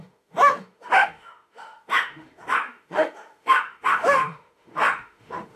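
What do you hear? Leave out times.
Dog barking repeatedly in play.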